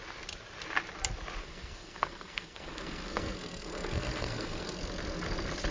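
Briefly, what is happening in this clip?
2017 Trek Farley EX 8 fat-tyre mountain bike riding down a dirt trail.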